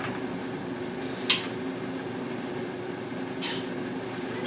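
A metal utensil clinks sharply against a wok once about one and a half seconds in, with a softer clink or scrape later, as stir-fried noodles are lifted and tossed; a steady low hum runs underneath.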